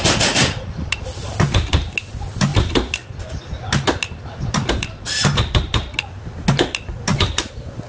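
Slide hammer dent puller striking again and again, sharp metal knocks in quick pairs and clusters, pulling a dented car body panel out by pins welded to it.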